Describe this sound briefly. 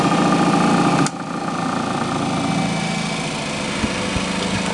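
Jugs pitching machine's electric motor spinning its throwing wheel, a steady hum.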